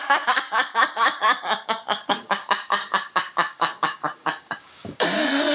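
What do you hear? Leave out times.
A woman laughing hard.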